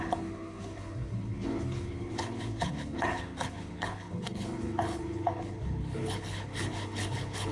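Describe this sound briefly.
Kitchen knife slicing a long green pepper on a wooden cutting board.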